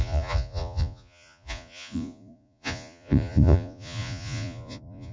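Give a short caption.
Screwdriver and gloved hands working on a Canon 337 toner cartridge's plastic drum unit while its cleaning blade is unscrewed and lifted out. Irregular small clicks, taps and scrapes of metal tool and plastic parts.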